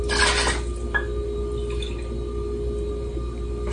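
Bourbon poured from the bottle into a small metal measuring cup: a brief splashing trickle about half a second in and another just at the end, over a faint steady hum.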